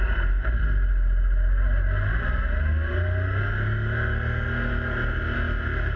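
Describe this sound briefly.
Yamaha YXZ1000R side-by-side's three-cylinder engine heard from inside the cab.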